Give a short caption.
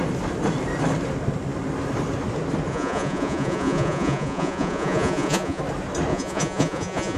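Red Arrow Lines trolley car 66 running along the track, its wheels clicking over the rail joints under a steady rumble.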